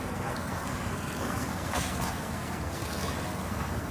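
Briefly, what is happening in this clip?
Fraser River water flowing, with a steady rumble of traffic crossing Mission Bridge.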